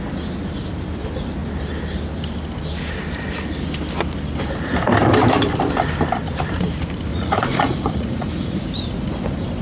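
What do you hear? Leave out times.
Handling noises from working on the open TV chassis and camera.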